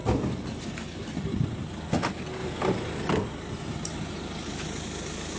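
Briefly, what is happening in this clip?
Mahindra Scorpio SUV doors being opened and shut as people get out, with a series of clunks and knocks and handling noise.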